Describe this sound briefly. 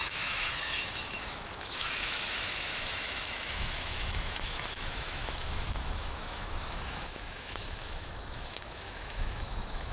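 Raw steak laid into a hot oiled frying pan over a wood campfire.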